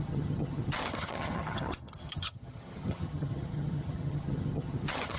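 A loud gunshot about half a second in over a continuous low rumble, followed by a few sharp clicks, with the same shot-and-clicks pattern again about four seconds later.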